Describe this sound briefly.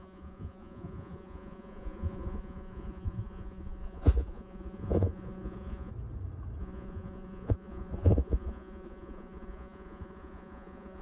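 A small pickup truck's engine pulling the truck along the road, heard from inside the cab.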